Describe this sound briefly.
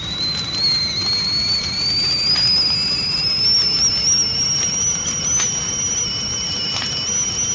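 Stovetop tea kettle whistling at the boil.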